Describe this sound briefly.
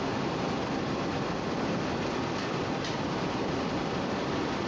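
A no-twist welding-wire coiler running steadily, laying wire down into a packing carton: a loud, even machine noise with two faint ticks late on.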